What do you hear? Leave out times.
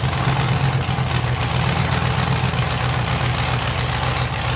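Cammed 4.8-litre LS V8 in a Chevy S-10, running through open zoomie headers, fires up and holds a high idle.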